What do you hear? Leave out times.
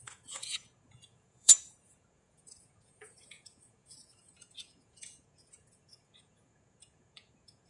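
Small clicks and rustles of hands working a tube spanner and the wiring plug on a car's reverse light switch.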